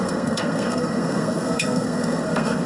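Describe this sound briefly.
Fish fillets and asparagus sizzling steadily on a grill grate.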